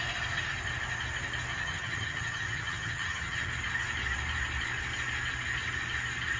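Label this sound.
model locomotive sound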